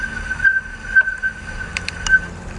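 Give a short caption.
Bicycle being ridden on a road: a steady high squeal that swells now and then, a few sharp clicks and rattles, and a low rumble underneath.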